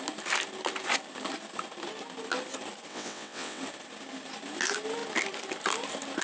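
Raw, uncooked Rojolele rice grains crunching between the teeth, as a run of irregular sharp cracks. The woven plastic rice sack crinkles as grains are scooped from it.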